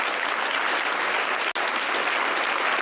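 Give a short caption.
A large audience applauding steadily and without a pause, the dense clapping of a packed hall.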